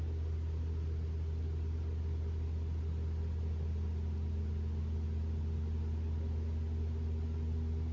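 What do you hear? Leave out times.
A 2021 Toyota RAV4 Prime's heat pump compressor running in EV mode with the heater on.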